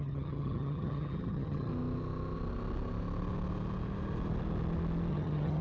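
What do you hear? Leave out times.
Honda VFR800's V4 engine pulling hard on the open road.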